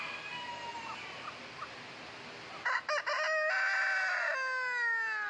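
Rooster crowing once, starting about two and a half seconds in: a few short broken notes, then a long drawn-out note that falls slightly in pitch and cuts off sharply. Before it there is only steady background noise with a few faint calls.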